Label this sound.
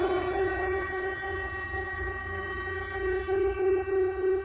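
siren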